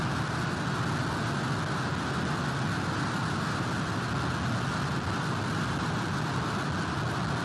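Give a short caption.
Loud, steady roar of hurricane wind and heavy surf, unbroken throughout.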